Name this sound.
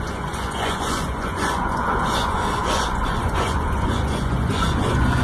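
engine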